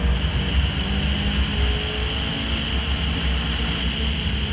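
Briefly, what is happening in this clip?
Onboard sound of a 4Fun-class stock car racing: the engine note rises and falls in a repeating cycle as the car laps the oval, under a steady loud rush of wind and tyre noise.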